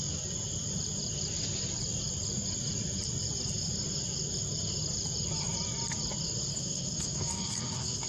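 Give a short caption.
Steady, high-pitched insect chorus with a fast pulsing trill, over a low steady rumble.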